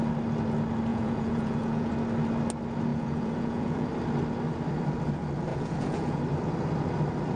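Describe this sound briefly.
Volvo B10BLE single-deck bus's diesel engine and ZF automatic gearbox heard from inside the saloon.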